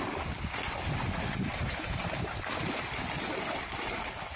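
Many fish thrashing and leaping in the shallow water of a seine net drawn in to the bank, a busy, irregular splashing.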